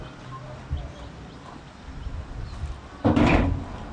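Knocking on a metal door: a faint knock about a second in, then a loud double knock near the end with a short ring.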